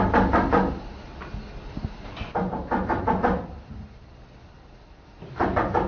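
Knocking on a door: three bouts of quick knocks, each about a second long, near the start, in the middle and near the end, with pauses between.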